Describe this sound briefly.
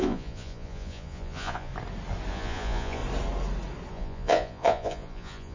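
A few knocks and clicks of things being handled.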